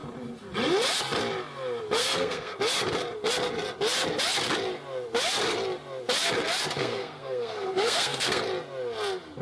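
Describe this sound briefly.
Lamborghini Aventador SVJ's naturally aspirated V12 idling.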